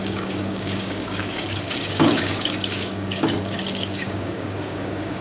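Water poured in a steady stream from a jug into a clay cooking pot, splashing into the prawns and liquid in it, with a couple of light knocks partway through.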